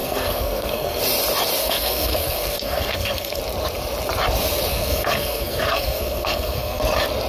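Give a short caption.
Metal spoon stirring and scraping a spice mix into chopped onions and peppers frying in a pan. A steady sizzle runs underneath, with frequent sharp clicks of the spoon against the pan.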